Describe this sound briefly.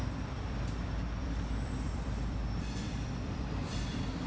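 Diesel locomotives rumble low as they pull a freight train of loaded autorack cars slowly through track switches, with the wheels clicking over the rail joints and frogs.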